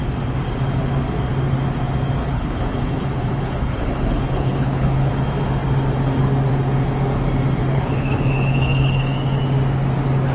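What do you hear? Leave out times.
Los Angeles Metro light rail train standing at a station platform, its onboard equipment giving a steady low hum. A thin high whine holds for a long stretch.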